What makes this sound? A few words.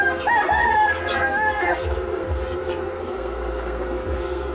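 rooster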